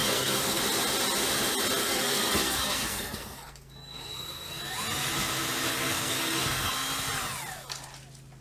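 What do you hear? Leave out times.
Cordless drill boring holes into the ceiling for wall anchors, in two runs. Each run winds up to a steady whine and winds down again.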